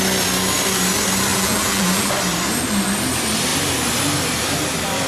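Diesel pulling truck at full power dragging the weight-transfer sled. The engine note wavers up and down, and a thin high whine climbs steadily in pitch.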